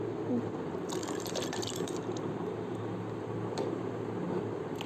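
Liquid being poured into a plastic blender jar holding ice cubes, with a run of sharp clicks and clinks about a second in and a few single clicks later.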